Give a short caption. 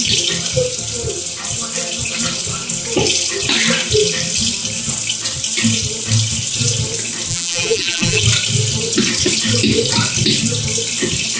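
Avocados being mashed in a bowl for guacamole: many short wet squelches and knocks of the utensil against the bowl, over a steady hiss.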